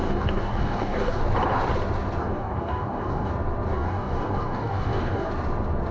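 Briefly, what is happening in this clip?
Interior of an Isuzu city bus under way: steady engine and road noise.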